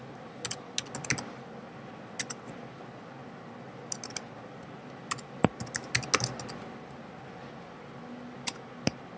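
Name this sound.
keyboard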